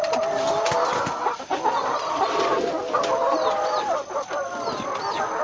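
A flock of caged laying hens clucking and calling over one another, many birds at once, with no pause.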